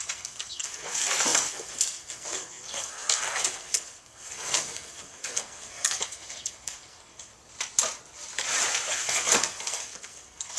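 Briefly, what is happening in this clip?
Brush and dry twigs rustling and crackling in irregular bursts, with sharp snaps among them.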